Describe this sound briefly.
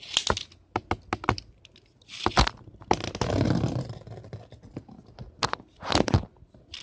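A Beyblade spinning top clattering and scraping around a tray after launch.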